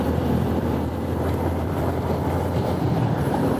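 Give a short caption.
Motorbike engine running steadily while riding, with road and wind noise.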